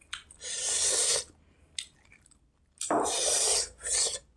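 Wet squishing of a hand mixing rice with curry on a plate, in a few short bursts, with a couple of light clicks.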